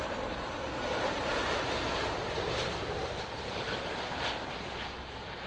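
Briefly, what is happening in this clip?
Airbus A330's twin Rolls-Royce Trent 700 turbofans on final approach, passing close.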